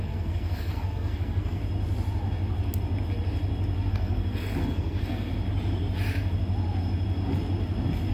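WDP4D diesel-electric locomotive running with a steady low drone as it rolls slowly into the platform at the head of a passenger train, growing slightly louder as it nears. A few brief higher squeals come from the wheels.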